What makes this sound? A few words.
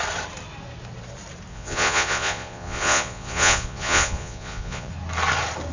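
winnowing tray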